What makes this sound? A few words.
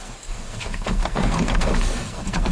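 air intake duct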